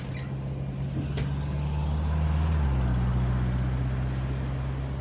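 Diesel locomotives hauling an intermodal freight train, a deep, steady engine drone that steps slightly down in pitch about halfway through. A few short, high chirps sound in the first second or so.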